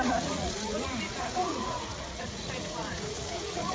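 Lady Knox Geyser erupting: the steady rushing roar of its water-and-steam column, with the overlapping chatter of the watching crowd on top of it.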